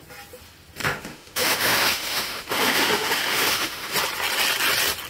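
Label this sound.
wrapping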